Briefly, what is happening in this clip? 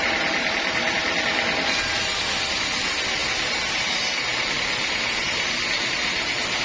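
Sawmill band saw running and ripping lengthwise through a dense teak beam: a steady machine noise from the blade and its drive.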